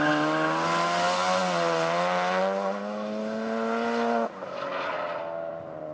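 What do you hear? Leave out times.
Drift car's engine revving hard through a slide, its pitch climbing and dropping again and again with throttle and shifts, over squealing tyres.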